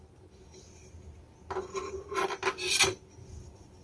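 Hand rubbing and shifting its grip on the wooden handle of a knife: a short run of scraping rubs about halfway through, the last one the loudest.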